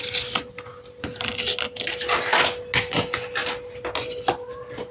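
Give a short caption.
Small plastic toy kitchen pieces being set down one at a time on a tabletop.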